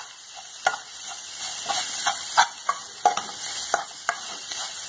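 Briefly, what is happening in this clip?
Spoon stirring shredded chicken, cabbage and onion in an aluminium pan, the mixture sizzling as it fries.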